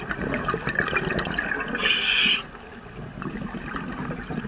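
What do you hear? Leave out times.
Scuba regulator breathing heard underwater.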